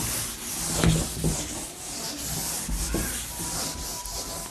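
Felt chalkboard duster rubbing chalk off a blackboard: a steady scrubbing sound with a few light knocks.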